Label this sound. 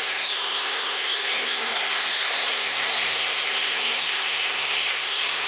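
circular saw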